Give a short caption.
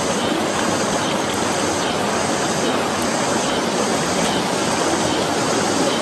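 Shallow mountain stream rushing over rocks in a riffle, a steady rushing noise.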